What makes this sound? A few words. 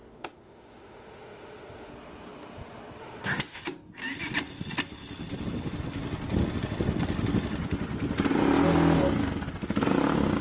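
ATV engine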